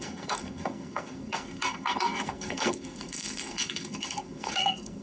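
Hand tools and loose metal parts clinking and tapping during engine disassembly: a run of irregular sharp metallic clicks and knocks, with a short high ringing note near the end.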